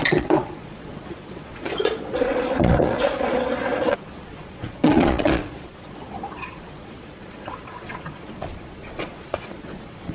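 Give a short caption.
Clinks and knocks of kitchen things being handled and set down on a countertop, with milk poured from a carton into an electric milk frother jug.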